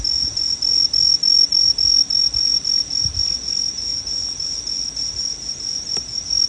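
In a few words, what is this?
insect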